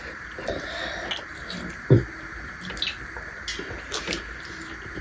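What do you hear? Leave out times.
Close-up wet eating sounds as rice is eaten by hand: chewing, lip smacks and small clicks, over a faint steady hiss.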